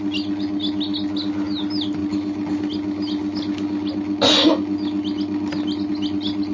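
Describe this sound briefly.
Baby chicks peeping.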